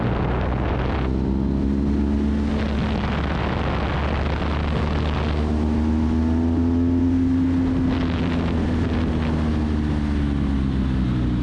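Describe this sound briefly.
Motorcycle engine running under way, its pitch rising and falling through the bends.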